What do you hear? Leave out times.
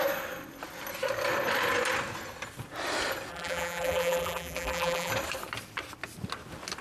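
Pittsburgh hydraulic floor jack being pumped by its long handle: a few slow pump strokes, each with a creaking squeal, among scattered metal clicks and knocks as the jack raises the front hub.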